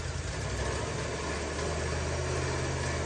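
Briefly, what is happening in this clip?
An engine running steadily at a low idle.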